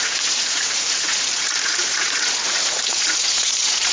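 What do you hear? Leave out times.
Water gushing out of the open end of a black plastic irrigation pipe and splashing onto the ground in a steady hiss, with a few sharp knocks and ticks.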